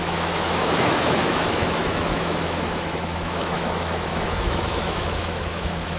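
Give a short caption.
Small ocean waves washing up on a pebble beach.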